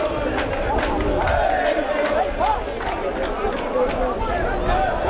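Football crowd noise: many spectators chattering and shouting over one another, with players' calls from the pitch and a few sharp knocks.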